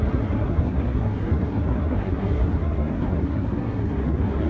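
Long deep-level metro escalator running: a steady low rumble of its moving steps and drive machinery.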